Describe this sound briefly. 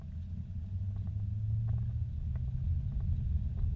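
Low rumble of a vehicle driving on a rough dirt road, heard inside the cabin, with scattered knocks and rattles from bumps and gravel.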